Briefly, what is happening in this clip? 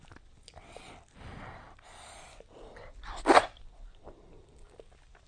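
Close-miked eating sounds of fufu with okra soup taken by hand: wet chewing and lip smacking.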